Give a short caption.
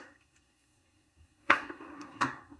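Clicks and sharp knocks of hard plastic and metal as a weapon light is unclipped from a Glock 19's accessory rail and set down on a tabletop.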